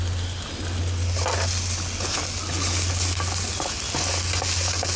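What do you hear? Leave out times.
Sliced red onion and bacon sizzling in a frying pan as a wooden spatula stirs them. Irregular clicks and scrapes come from the spatula against the pan.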